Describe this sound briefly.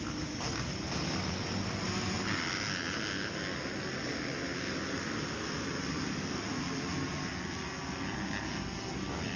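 Motocross bike engine running at low revs, picked up by the rider's helmet camera while it rolls slowly along, with people talking close by.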